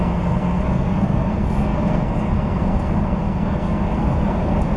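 Class 158 diesel multiple unit running at speed, heard from inside the carriage: a steady low engine drone with a constant hum over the rumble of wheels on track.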